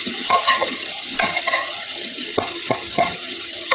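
Several sharp, irregular clinks and taps of a metal spoon against a spice container and bowl while spice powder is scooped, over a faint steady hiss.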